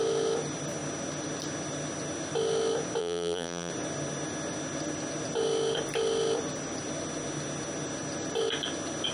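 Telephone ringback tone from a mobile phone while a call rings out: the double 'burr-burr' ring of a New Zealand line, two short tones about every three seconds, heard faintly three times. A last short burst comes near the end, just before the call is answered.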